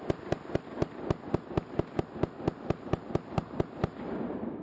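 Semi-automatic rifle fired rapidly at a steady pace of about four shots a second. The shooting stops about four seconds in.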